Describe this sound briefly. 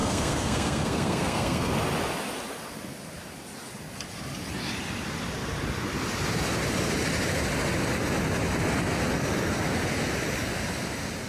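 Strong wind on a beach buffeting the microphone, over ocean surf.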